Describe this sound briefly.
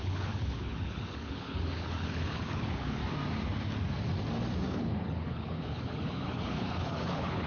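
Steady low rumble with a hiss over it and no distinct events.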